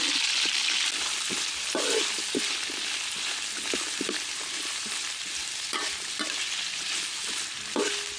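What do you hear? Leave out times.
Lemongrass, galangal, kaffir lime leaves and chilies sizzling in hot oil in a wok, with a metal spatula clinking and scraping against the pan as they are stirred.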